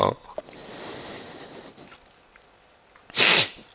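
A person's breathing and nose sounds: a short burst at the start, a faint breath out lasting over a second, and a loud, sharp sniff near the end.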